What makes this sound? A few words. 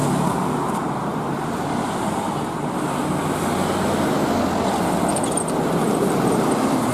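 bus engine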